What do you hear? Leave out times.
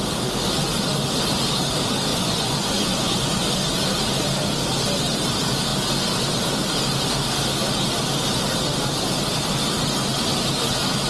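Steady mechanical whine over a low rumble, unbroken throughout, like an engine running continuously.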